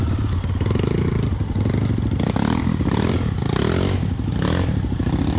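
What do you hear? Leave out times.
Dirt bike engine heard from on the bike.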